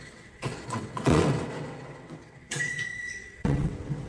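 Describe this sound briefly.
A few sharp knocks and clatters.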